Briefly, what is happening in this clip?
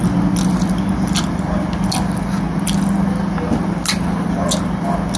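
Close-up chewing and mouth sounds of someone eating soft puto topped with grated coconut, with scattered sharp clicks.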